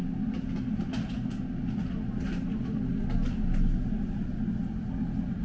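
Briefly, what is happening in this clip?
Seoul Metro Line 2 subway train heard from inside the car.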